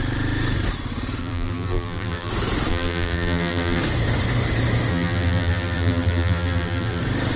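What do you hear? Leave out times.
Kawasaki dirt bike engine running under way, its pitch rising and falling with the throttle.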